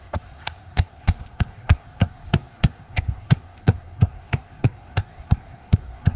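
Long pestle pounding garlic and chopped herbs in a stone mortar: a steady run of dull thuds, about three strikes a second.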